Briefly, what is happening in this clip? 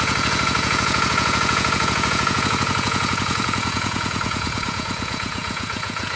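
A two-wheel walking tractor's single-cylinder diesel engine running steadily with a fast, even chugging as the tractor is worked through thick mud.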